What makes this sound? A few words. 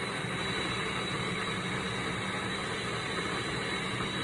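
blender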